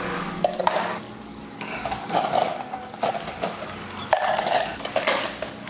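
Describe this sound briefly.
Ice cubes scooped up and poured from an ice scoop into clear plastic cups, rattling and clattering in several bursts.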